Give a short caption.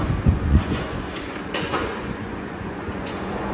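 A few sharp metallic clanks and knocks.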